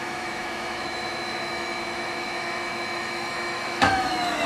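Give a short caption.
The starter of an Il-14's left Shvetsov ASh-82T radial engine whines steadily as it runs.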